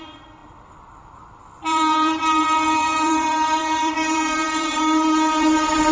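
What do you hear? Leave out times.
Horn of an approaching Indian Railways WAP-4 electric locomotive hauling an express, sounded in two long steady blasts with a short break between.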